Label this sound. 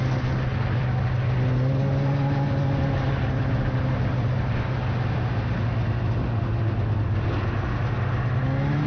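snowmobile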